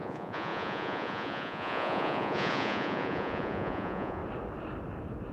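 Continuous rumbling roar of explosions and anti-aircraft fire, swelling louder about two to three seconds in.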